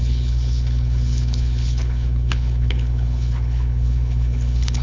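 Steady low electrical hum in the recording, with faint rustling and a few light clicks.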